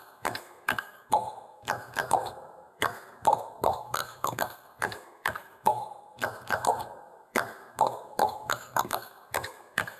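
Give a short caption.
Sparse percussive beat.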